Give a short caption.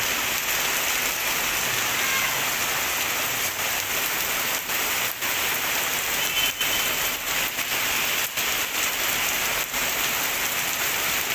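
Heavy rain pouring steadily onto a wet paved street and brick pavers.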